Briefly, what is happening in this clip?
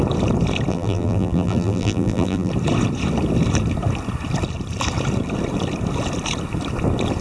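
Wind buffeting the camera's microphone, a low rumbling roar that swells and eases with the gusts, with small waves splashing against the kayak's hull.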